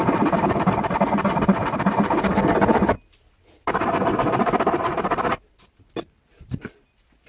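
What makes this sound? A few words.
rotary tool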